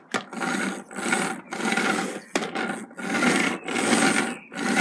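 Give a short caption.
Plastic toy tractor and hitched trailer pushed back and forth on a tabletop, their plastic wheels rolling with a rough rasping rumble.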